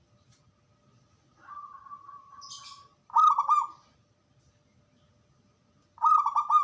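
Caged zebra dove (perkutut) of the gedong mengo type cooing: a quieter, drawn-out note about two seconds in, then a loud phrase of quick stuttering coos, repeated once near the end.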